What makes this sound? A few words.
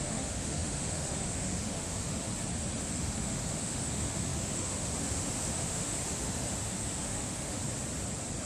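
ocean surf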